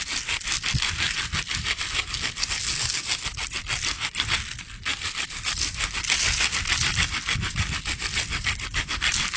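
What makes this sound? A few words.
salt mill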